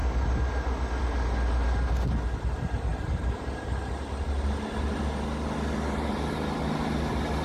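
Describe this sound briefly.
GWR Class 158 diesel multiple unit approaching and running into the platform. Its underfloor diesel engines drone steadily and grow louder as it nears.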